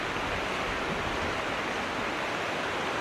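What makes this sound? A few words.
river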